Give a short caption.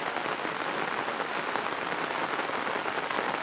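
Heavy rain falling steadily on floodwater over paddy fields, a constant hiss of drops on the water.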